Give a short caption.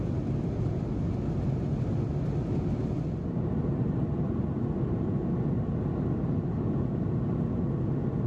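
Steady low rumble of an Airbus A330-300 cabin in cruise: engine and airflow noise, its tone shifting slightly a few times.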